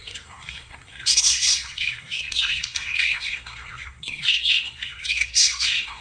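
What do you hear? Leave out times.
Budgerigars chattering: a steady stream of warbling chirps and short squawks, with several louder bursts.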